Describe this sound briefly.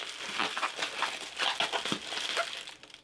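Packing material crinkling and rustling in irregular bursts, with a few sharper snaps, as a hardcover book is unwrapped from its shipping packaging.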